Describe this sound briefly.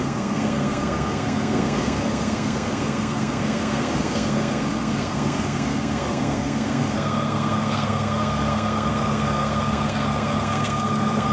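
Steady drone of the sailboat's engine running at a constant speed.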